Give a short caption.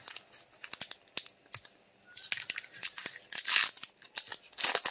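A Pokémon card booster pack's foil wrapper being torn open and crinkled.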